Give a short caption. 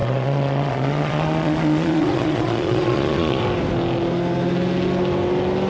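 Mazda Miata race car's four-cylinder engine heard from inside the cockpit under racing load. The engine note climbs and falls again and again with throttle and gear changes.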